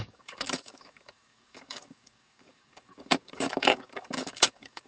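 Plastic paper trimmer set down on the table with a knock, then a series of clicks, taps and scrapes from card stock and the trimmer's arm and cutting blade as the card is positioned and trimmed.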